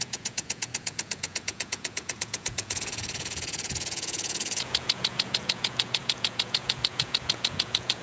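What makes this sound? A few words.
sprinkler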